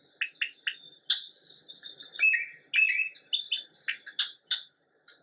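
Birds calling: a string of short, high chirps with gaps between them, and a couple of longer held notes about one and a half seconds in.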